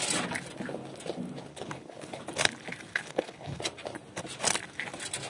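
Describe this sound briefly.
Nutria gnawing and chewing a raw carrot close up: a steady run of small crisp crunches.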